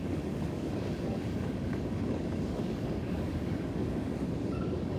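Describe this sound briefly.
CSX mixed freight train's covered hoppers and tank cars rolling past: a steady rumble of steel wheels on rail with clickety-clack.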